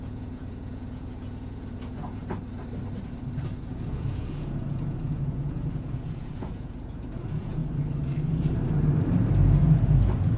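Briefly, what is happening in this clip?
Small city bus running, heard from inside the passenger cabin. It starts as a steady low hum.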